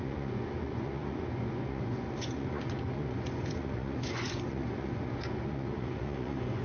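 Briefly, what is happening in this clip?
Steady hum of the I-Extruder solder paste dispenser's motor driving its lead screw.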